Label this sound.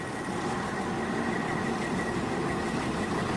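bus engine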